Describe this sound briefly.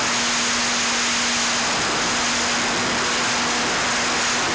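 Loud rush of airflow over the microphone in flight, with the aircraft's motor holding a steady hum.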